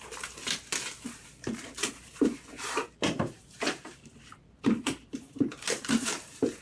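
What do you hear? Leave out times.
Cardboard trading-card hobby boxes being handled and moved about on a table: irregular knocks, scrapes and rustles.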